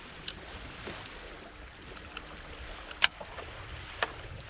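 Steady wind and water noise around a boat on open water, with a few light clicks and taps as a caught bass is handled and unhooked; the sharpest click comes about three seconds in.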